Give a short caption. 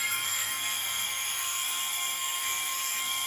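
Electric hair clipper buzzing steadily as it runs over the beard on the cheek.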